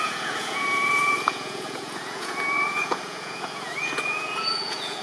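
Baby long-tailed macaque crying: a series of about five high, drawn-out whistle-like cries, each lasting about half a second, the fourth rising in pitch. A few sharp clicks fall between them, the loudest a little over a second in.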